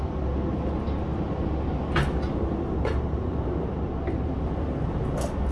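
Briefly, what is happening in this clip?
Drink cans and bottles set down one at a time on a table: about six short knocks and clinks, spaced irregularly, over a steady low background hum.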